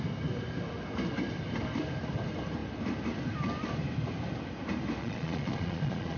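KRL Commuter Line electric multiple-unit train passing close by, a steady rumble with its wheels clattering over the rail joints in a run of sharp clicks.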